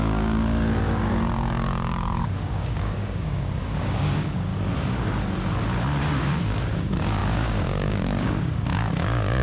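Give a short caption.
Racing ATV quad engines under hard throttle as the quads ride by close.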